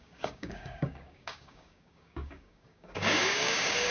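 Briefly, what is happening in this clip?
A few faint handling clicks.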